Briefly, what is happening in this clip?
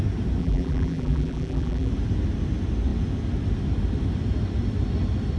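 Steady low rumble of cabin noise inside a Boeing 737-800: airflow and the CFM56-7B engines, unchanging throughout.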